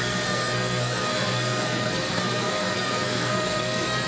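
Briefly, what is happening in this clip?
Steady car-plant machinery noise: a constant hum with several level, high whining tones over a broad rush.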